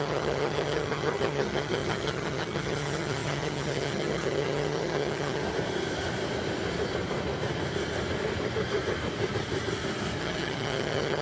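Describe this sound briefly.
Freight cars of a manifest train rolling past at close range: a loud, steady rumble of steel wheels on the rails, with a faint high squeal from the wheels at times.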